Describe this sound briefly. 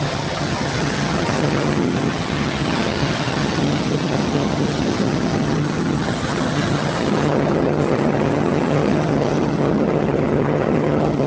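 Wind buffeting the microphone over surf on a beach: a steady rushing noise that swells and eases.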